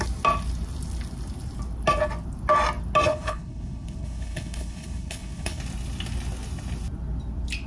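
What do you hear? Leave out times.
Kimchi and pork stir-frying in a pan.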